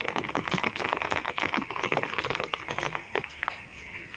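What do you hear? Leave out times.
Steady rain, with nearby raindrops tapping in dense, irregular clicks over a light hiss.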